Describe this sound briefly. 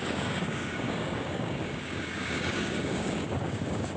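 Steady rush of wind buffeting the microphone on a moving motorcycle, with the bike's engine and road traffic mixed underneath.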